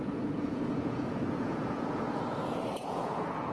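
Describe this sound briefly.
Steady street traffic noise: motor vehicle engines and tyres.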